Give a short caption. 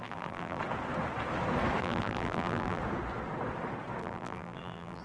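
Pickup truck driving on a dirt road.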